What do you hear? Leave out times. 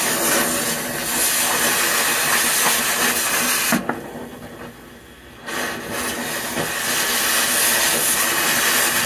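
Oxy-fuel cutting torch hissing steadily as it cuts off a nut.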